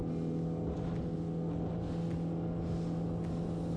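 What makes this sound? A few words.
boat engine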